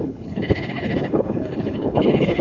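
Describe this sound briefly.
Sheep in a tightly packed flock bleating one after another.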